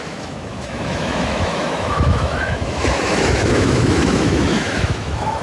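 Small, gentle Gulf of Mexico waves breaking and washing up a sandy beach. The wash swells louder about three seconds in as a wave comes ashore.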